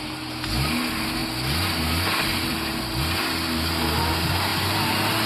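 Lifted Jeep Wrangler YJ's engine revving as it drives over a fallen log in muddy water. The engine climbs in revs about half a second in and holds higher revs through the second half, while the mud tires churn the water.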